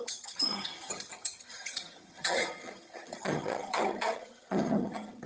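Irregular metallic clanks and knocks of a hand tool working on the stainless-steel drum of a front-loading washing machine, some ringing briefly, as the 10 mm bolts holding the drum spider are undone.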